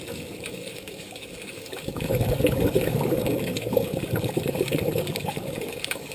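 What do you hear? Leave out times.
A diver's scuba regulator exhaust bubbles heard underwater.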